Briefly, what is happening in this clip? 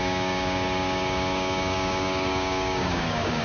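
McLaren-Honda Formula 1 car's turbocharged V6 engine, heard onboard, holds a steady high pitch at full throttle along the straight.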